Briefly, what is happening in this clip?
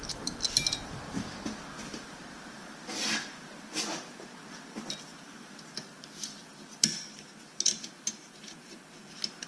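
Scattered light metallic clinks and taps of a 12 mm bolt and brake hardware being handled and fitted by hand at a car's rear brake caliper.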